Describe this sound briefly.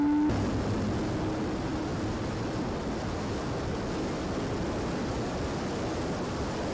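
Onboard sound of an electric RC model of a T-28 Trojan. Its motor spins up with a rising whine, and the motor and propeller climb in pitch on the takeoff run. In flight this gives way to a steady loud rush of propeller and wind noise on the wing-mounted camera.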